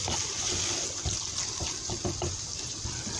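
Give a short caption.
Vegetable and tuna filling sizzling in a frying pan as a wooden spoon stirs it, with scattered light scrapes and taps of the spoon against the pan.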